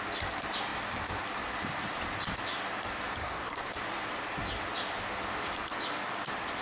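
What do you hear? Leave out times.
Light, irregular metallic clicks and ticks as piston rings are handled and worked into the ring grooves of an Isuzu 4JA1 diesel piston, over a steady faint hiss.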